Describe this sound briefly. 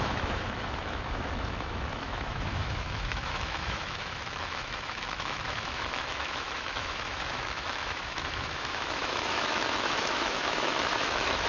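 Steady rain with thunder.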